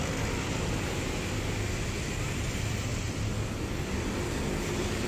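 Diesel engine of an intercity coach running as the bus pulls in and turns slowly close by: a steady low drone over general road traffic noise.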